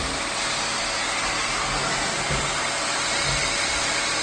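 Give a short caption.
An electric motor runs steadily throughout with an even rushing noise and a faint steady whine, not changing under load.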